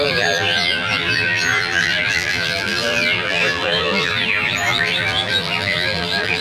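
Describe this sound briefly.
White-rumped shamas (murai batu) singing at once, a dense, unbroken tangle of fast whistles, trills and chatter from several caged birds overlapping.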